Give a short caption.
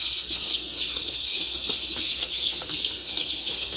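A brooder full of chicken chicks peeping continuously in a dense, high-pitched chorus.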